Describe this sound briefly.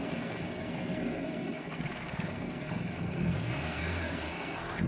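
Volvo B230FT turbocharged four-cylinder engine idling unevenly.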